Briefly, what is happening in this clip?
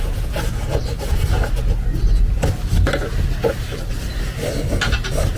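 Cloth rag rubbing inside a wiper motor's metal gear housing as old grease is wiped out, with scattered light clicks and knocks against the part.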